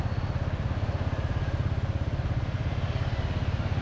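Motorbike engine running steadily while riding, heard from on the bike, with a rapid, even low throb.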